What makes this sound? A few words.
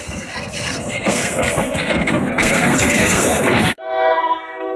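locomotive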